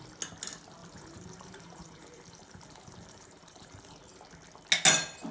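Fish curry simmering and bubbling in a nonstick kadai as a metal spoon stirs the gravy, over a steady low hum. Near the end the spoon gives a short, loud clatter against the pan.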